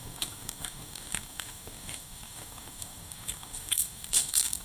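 Close-miked mouth sounds of chewing soft king crab meat, small wet clicks, then a few loud sharp clicks near the end as she works the crab body apart with her fingers.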